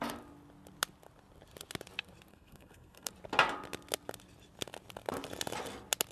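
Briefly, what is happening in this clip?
Kindling fire crackling with sharp pops in a stainless-steel fire box, while thin wooden sticks are laid on and clack against each other and the metal in repeated short knocks.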